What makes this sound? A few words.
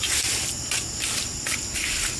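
trowel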